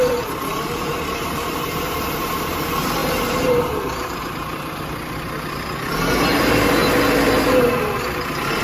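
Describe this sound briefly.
JCB 3CX backhoe loader's diesel engine running as the backhoe digs.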